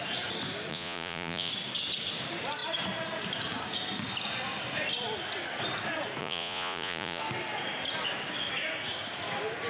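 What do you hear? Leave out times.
Live basketball game sound in an echoing gym: a basketball bouncing on the hardwood court amid a steady mix of players' and spectators' voices, with short squeaks now and then.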